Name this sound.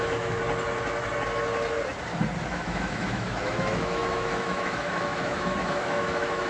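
train whistle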